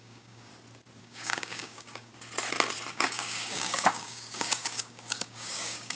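A paper picture-book page turned by hand: a crinkly rustle of paper with small flicks and taps, starting about one and a half seconds in and lasting several seconds.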